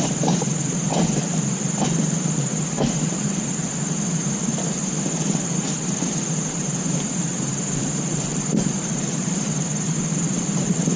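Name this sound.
harvesting tool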